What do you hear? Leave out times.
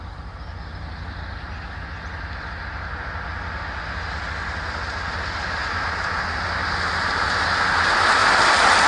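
Union Pacific diesel-electric locomotives, several coupled together, approaching slowly at the head of an empty ballast train. Their engines make a steady low drone that grows louder as they come closer.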